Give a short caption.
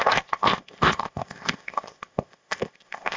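Doberman chewing its food, a faint, irregular run of short crunches and clicks of jaws and teeth.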